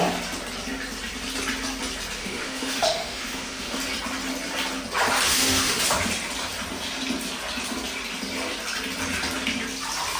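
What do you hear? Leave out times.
Water from a wall tap pouring into a plastic basin of water, splashing steadily.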